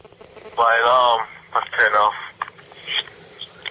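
Thin, tinny voice-like phrases from a mobile phone's speaker during a wake-up call, two short stretches in the first half, with low rustles between them.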